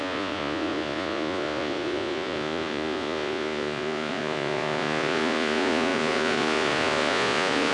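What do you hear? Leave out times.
Modified 4x4 pulling truck's engine running at high revs under full load while it drags a weight-transfer sled.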